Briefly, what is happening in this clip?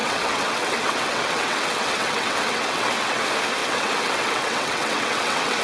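Heavy rain pouring steadily onto pavement, lawn and palm leaves.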